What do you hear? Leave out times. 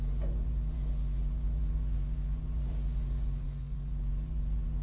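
Steady low electrical hum, like mains hum.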